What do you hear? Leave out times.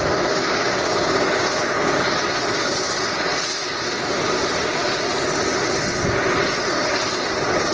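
Bombardier Dash 8 Q300's Pratt & Whitney PW123 turboprop running steadily at idle: a continuous whining hiss that holds level throughout.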